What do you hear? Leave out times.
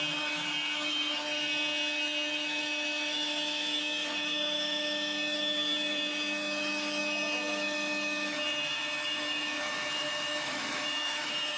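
A CNC router spindle milling a clear acrylic sheet: a steady high-pitched whine from the spindle over the hiss of the bit cutting the plastic.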